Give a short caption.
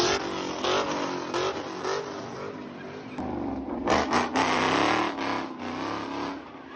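A car doing donuts: the engine revs up and down over and over while the spinning rear tyres skid and squeal on the pavement, making tyre smoke.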